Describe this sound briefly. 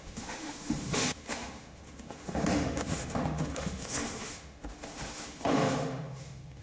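Cardboard box and foam packing sheets being handled: irregular rustling and scraping as the box is opened and the foam lifted out.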